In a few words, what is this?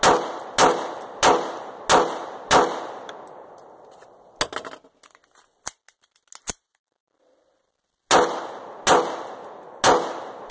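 pistol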